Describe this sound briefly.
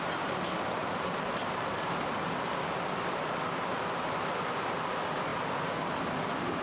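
Rubber-tyred MR-63 metro car running at speed through a tunnel, heard from inside the car.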